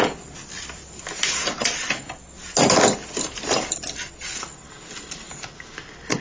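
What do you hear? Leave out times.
Scattered small metallic clicks and scrapes as a Dupont L1 lighter and its parts are handled and worked with a small screwdriver.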